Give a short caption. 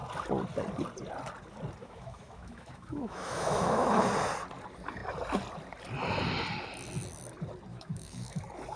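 Sea water sloshing among concrete breakwater blocks.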